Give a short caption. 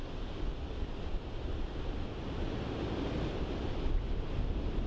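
Strong gusty wind buffeting the microphone over the steady low roar of a violent tornado.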